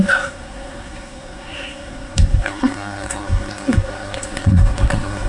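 Domestic cat grooming itself close up: small wet clicking licks and soft thumps of tongue and fur, starting a little under two and a half seconds in, over a faint steady hum.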